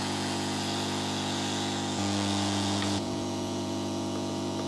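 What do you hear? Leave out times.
Hot-air rework station handpiece blowing a steady stream of air, with a fan hum and a rushing hiss, aimed at a surface-mount IC to melt its solder and lift the chip off the board.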